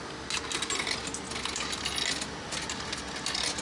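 Coins clinking as they are fed into a drink vending machine's coin slot: a string of short, sharp metallic clicks at uneven intervals.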